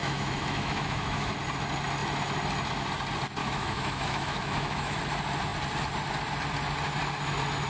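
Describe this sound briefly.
Sakpatana rice combine harvester running steadily under load as it cuts and threshes rice, a constant low engine hum with a thin high whine that wavers slightly in pitch.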